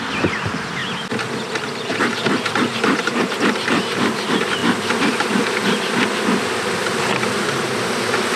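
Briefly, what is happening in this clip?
Honeybees from an opened nucleus colony buzzing steadily, with many brief louder buzzes as single bees pass close.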